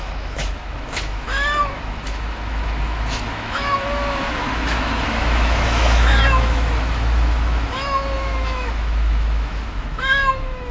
Sobbing of the cat in Vinohrady
Lužická street is one of the most beautiful streets of Vinohrady, if not in whole Prague. In both sides it is line with huge trees full of birds. Today was a bit like in the beginning of the spring. When I was walking down the street Ive heard urgent sobbing of a cat. Finally I found the cat in small opening under the entrance. Somebody from the house has said to me, that he knows the cat. But I have to go there tomorrow again. It seems, that the cat can get out from the cellar.
...the other day the cat was gone * so it is safe